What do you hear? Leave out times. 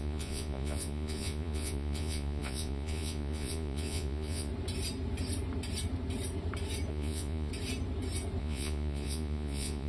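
A steady low mechanical hum runs under light clinks of plates and bowls on a steel counter.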